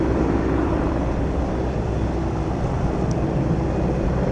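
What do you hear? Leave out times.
News helicopter hovering and circling close overhead: the steady drone of its main rotor and turbine engine, growing a little louder and softer as it turns.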